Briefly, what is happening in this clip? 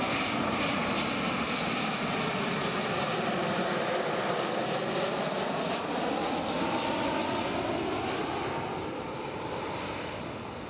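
Boeing 737-700 jet airliner, with its two CFM56-7B turbofan engines at landing-approach power, passing low overhead. The loud jet noise sweeps down in tone and back up as it goes over.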